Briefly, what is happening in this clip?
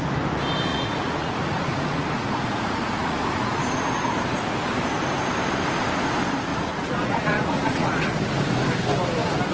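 Busy street-market ambience: steady road traffic noise, with people's indistinct voices and chatter over it at times.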